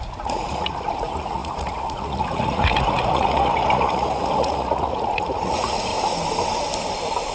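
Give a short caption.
Scuba diver breathing through a regulator underwater.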